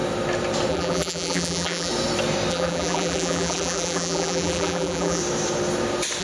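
Steady machine-shop hum with one constant tone, and a few sharp taps of a steel tool at the magnesium VW engine case, one early on and one near the end.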